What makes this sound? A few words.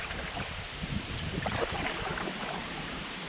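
wind, paddle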